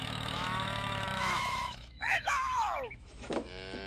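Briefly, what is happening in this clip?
Cow mooing.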